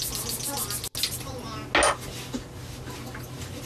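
Salt hairspray spraying as a quick run of short hisses that stops about a second in. A single sharp clack follows about two seconds in, the loudest sound here.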